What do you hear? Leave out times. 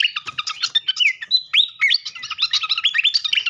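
Pied fantail singing.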